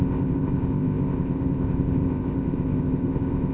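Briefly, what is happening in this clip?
Steady cabin noise of a Boeing 737-900ER in flight, heard from inside the cabin: a constant low rush of airflow and CFM56-7 jet engine noise, with steady whining tones over it.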